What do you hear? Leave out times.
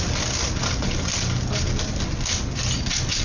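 Several plastic Rubik's Cubes being turned fast by hand.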